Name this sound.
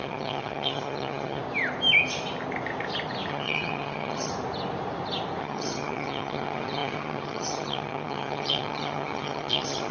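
mockingbird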